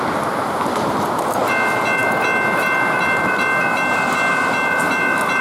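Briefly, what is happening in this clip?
Road traffic passing a level crossing.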